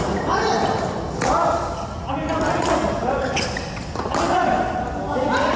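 Badminton rackets striking shuttlecocks: several sharp cracks at irregular intervals, the loudest just after the start and nearly three seconds in. Players' voices carry through the echoing sports hall.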